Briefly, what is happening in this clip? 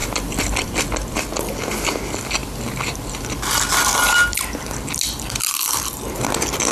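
Close-miked crunching and chewing of Doritos tortilla chips: many sharp crisp crunches in quick, irregular succession.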